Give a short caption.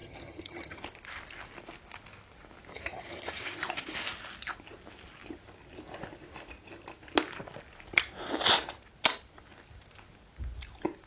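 Close-miked eating by hand: chewing, wet lip smacking and finger sucking in repeated bursts, with crunching of catfish head and banga soup.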